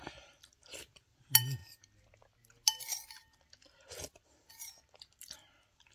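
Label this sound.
spoon and bowl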